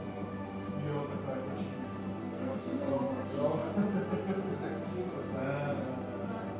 Český Krumlov, Tschechische Republik, Mario Bar, Linecká 64, 38101 Český Krumlov